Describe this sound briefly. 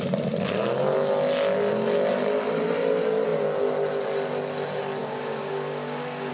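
Drag-racing cars' engines at full throttle launching off the line.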